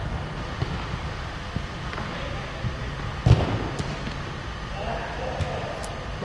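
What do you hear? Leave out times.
A football being kicked on an indoor five-a-side pitch.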